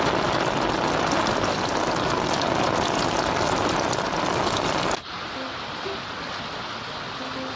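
Heavy rain pouring down, splashing into standing water and onto ceramic figurines. About five seconds in it cuts off suddenly and gives way to quieter, steady rain.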